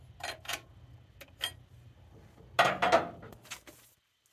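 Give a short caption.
Scattered light metallic clicks and clinks of tools and parts being handled while working on the engine.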